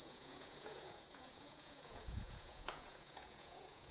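Metal spatula and wooden spoon stirring fried rice in a wok, with one sharp scrape or click about three seconds in, over a steady high-pitched hiss.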